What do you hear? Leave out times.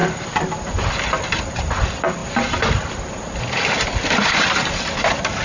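Lengths of bamboo pole knocking and clattering against each other as they are picked up from a pile and handled, in irregular knocks.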